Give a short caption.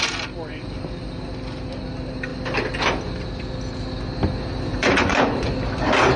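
A flatbed tow truck's winch being worked to load a wrecked car.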